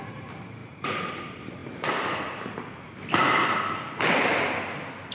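Badminton rackets striking a shuttlecock in a fast rally: five sharp hits about a second apart, each echoing in the large hall.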